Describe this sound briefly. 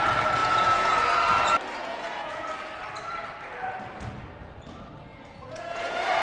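Basketball dribbled on a hardwood gym floor, with players and spectators shouting in a large, echoing gym. The sound changes abruptly several times.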